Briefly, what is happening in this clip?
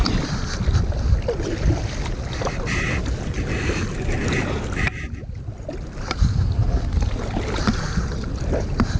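Kayak being paddled: paddle strokes splashing in the water, with scattered knocks of paddle and gear against the hull and wind rumbling on the microphone.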